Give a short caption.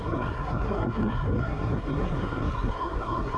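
Wind buffeting the microphone and tyre noise from an electric cargo bike rolling on pavement, with a steady high whine from the bike's electric motor.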